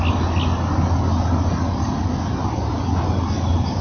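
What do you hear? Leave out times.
Outdoor ambience of insects trilling steadily at a high pitch.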